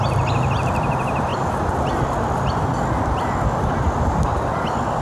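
Steady outdoor background noise, with small birds chirping faintly: short rising chirps recur every half second or so, and a quick rattling trill of about ten notes a second comes early.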